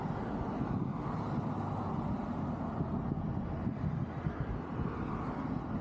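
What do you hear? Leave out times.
Road traffic.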